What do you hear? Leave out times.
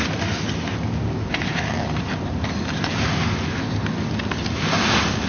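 Pages of a softcover photobook being turned by hand: soft paper rustles.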